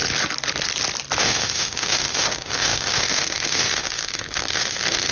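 Thin plastic packaging bag crinkling and crackling continuously as it is handled and pulled open around a fabric hat.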